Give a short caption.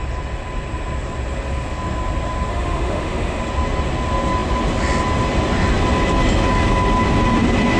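Indian Railways WAG-9 electric locomotive running light, approaching and passing close: a rumble of wheels on rail that grows steadily louder, with a steady whine from the locomotive.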